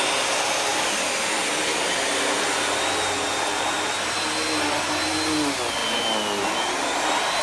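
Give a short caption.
Cirrus canister vacuum cleaner running with its motorized power head on carpet, a steady rushing whine whose pitch rises and falls again and again as the head is pushed back and forth.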